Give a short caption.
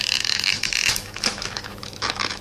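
Clear plastic toy packaging crinkling and crackling as it is handled, in many short irregular clicks.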